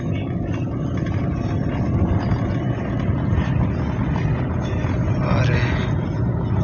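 Steady low rumble of a car's engine and tyres heard from inside the moving car's cabin. About five and a half seconds in, a short rising sound cuts briefly through.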